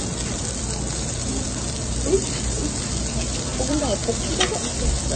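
Pork belly sizzling on a hot coal-briquette tabletop grill as raw slices are laid on. There is a sharp metal click about three-quarters of the way through.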